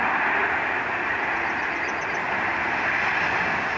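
Bombardier CRJ900 regional jet rolling out on the runway just after touchdown: a steady rush of jet noise from its two rear-mounted General Electric CF34 turbofans, which grows a little louder at the start.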